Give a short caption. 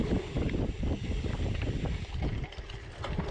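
Bicycle on 700x38c tyres riding over rough off-road ground: tyre rumble and wind noise on the microphone, with frequent clicks and rattles from the bike.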